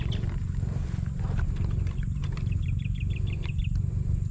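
Steady low rumble of wind on the microphone, with a bird calling a quick series of short high chirps about two seconds in.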